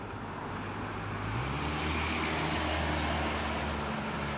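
A car driving past on a street: engine hum and tyre noise on the road, growing louder toward the middle and then easing slightly.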